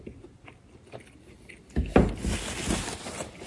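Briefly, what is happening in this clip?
A person chewing a mouthful of sandwich with the mouth closed.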